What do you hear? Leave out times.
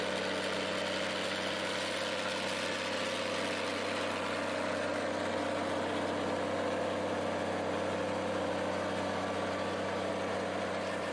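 Minneapolis-Moline G-1350 tractor engine idling steadily.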